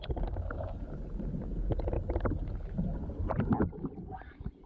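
Muffled underwater sound from a camera held below the surface: a low water rumble with many scattered clicks and knocks, switching to brighter open-air sound near the end.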